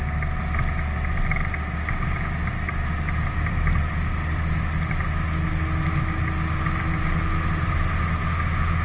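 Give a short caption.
Steady low drone of a vehicle under way, engine and road noise, with a little wind on the microphone.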